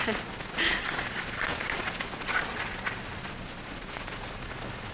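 Steady hiss and faint crackle of an old film soundtrack, with a few soft short noises in the first three seconds.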